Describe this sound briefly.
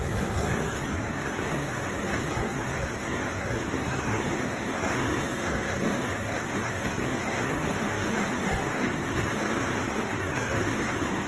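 Floodwater in a swollen, muddy river rushing past in a flash flood: a steady, loud wash of turbulent water with no breaks.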